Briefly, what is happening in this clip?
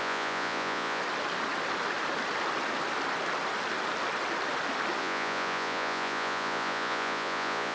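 Steady, unbroken rush of flowing water, like a stream, holding an even level with no swells or separate splashes.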